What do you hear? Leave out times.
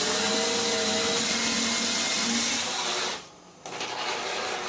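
Cordless drill boring an angled hole through thin plywood with a twist bit.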